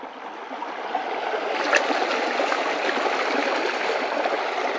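Creek water running steadily, an even rushing that grows louder over the first second or two and then holds.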